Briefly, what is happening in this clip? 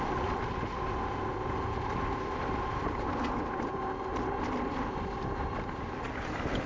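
ENGWE M20 electric bike riding at speed: a steady whine from its rear hub motor over wind rumble on the microphone and tyre noise.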